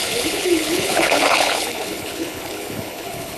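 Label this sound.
boiling water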